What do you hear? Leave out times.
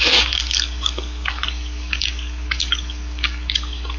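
Close-miked chewing of a soft choux cream bun: scattered short mouth clicks and smacks with a few brief breathy bursts. A faint steady hum runs underneath.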